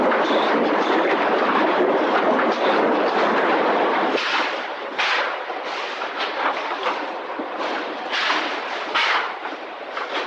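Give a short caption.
Press-shop machinery handling sheet steel.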